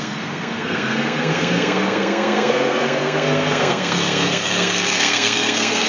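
A single car's engine accelerating hard along the track, its note climbing steadily, then dropping sharply about three and a half seconds in as the car comes past, and running on afterwards.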